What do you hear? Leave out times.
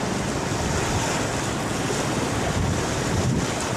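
Steady rushing hiss of river water and passing ships' wash.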